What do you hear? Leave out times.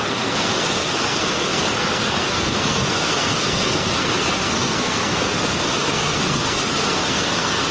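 Steady, loud rushing of a big whitewater rapid on a mountain river, an even wash of water noise with no breaks.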